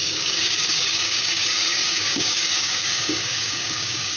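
Sautéed garlic and a spoonful of marinade paste sizzling in hot oil in a stainless steel pot: a steady hiss with a few light ticks of a spatula stirring.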